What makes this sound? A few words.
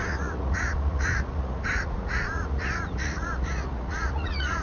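gull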